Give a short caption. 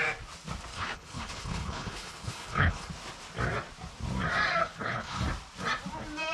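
Penned livestock calling: Mangalitsa pigs grunting low.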